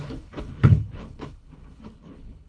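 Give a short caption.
Irregular knocks, clunks and scrapes of a bow thruster motor being set onto its mount and shifted around to test the fit.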